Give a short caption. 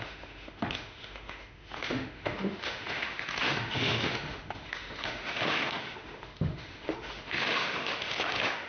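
White paper wrapping being torn open and crumpled by hand to free a metal licence plate: a long run of rips, rustles and crinkles.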